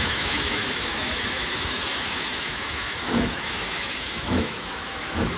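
Steam locomotive hissing loudly as steam blows from it at the platform, then starting to move off with its first slow exhaust chuffs, about four in the last three seconds and coming slightly closer together.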